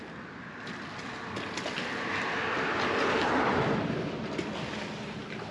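A road vehicle passing close by on the highway: tyre and engine noise swells to a peak about three seconds in, then fades away.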